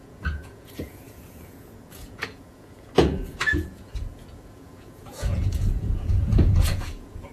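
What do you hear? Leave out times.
Screen-printing work sounds.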